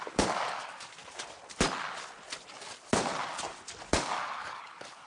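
Pistol fired four times, a little over a second apart. Each shot is a sharp crack that trails off over about a second.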